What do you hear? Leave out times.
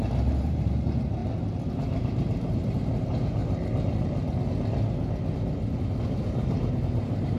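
Powerboat engine idling at low revs.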